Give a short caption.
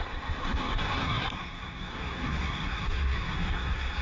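Motocross bike engine running hard during a race, its pitch rising and falling with the throttle through corners and straights, over heavy wind rumble on the microphone.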